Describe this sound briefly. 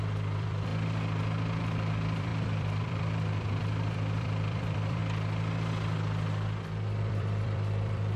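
1963 Ford 2000 tractor engine running steadily while the tractor plows snow with its front loader bucket, heard from the driver's seat.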